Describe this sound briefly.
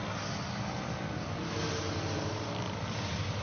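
A procession of motorcycles passing along a motorway below, their engines running in a steady blend. Every so often one bike's engine note sweeps past and falls in pitch.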